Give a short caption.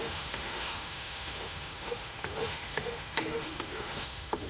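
Sweet and sour sauce sizzling in a hot honeycomb-textured stainless steel wok while battered fish fillet pieces, peppers and onion are stirred and tossed with a wooden spatula.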